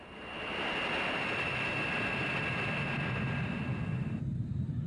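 Jet aircraft engines running: a loud rush with a steady high-pitched whine, swelling up over the first second. About four seconds in, the whine and the hiss cut off, leaving a lower rumble.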